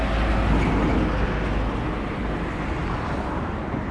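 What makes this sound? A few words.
vehicle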